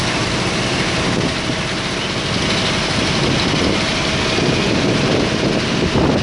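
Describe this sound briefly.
A boat's motor running steadily, a loud, even drone, along with the rush of wind and water.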